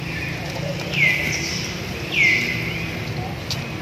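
Infant long-tailed macaque's shrill distress squeals: two short calls falling in pitch, about a second apart.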